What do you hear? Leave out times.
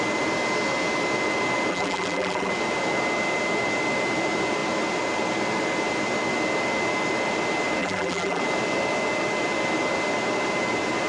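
Steady whir of a stationary TRA E200-class electric locomotive's cooling blowers and equipment, with a steady high whine.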